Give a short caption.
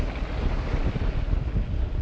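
Wind buffeting the microphone of a mountain biker's action camera during a fast descent on bare sandstone, with the rushing rumble of the tyres rolling over the rock.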